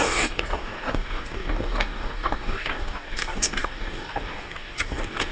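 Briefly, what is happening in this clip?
Close-miked chewing and wet mouth sounds of a person eating saucy braised meat.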